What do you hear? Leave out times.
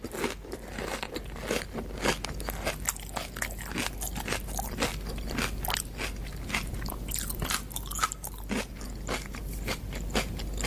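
Tortilla chips being bitten and chewed.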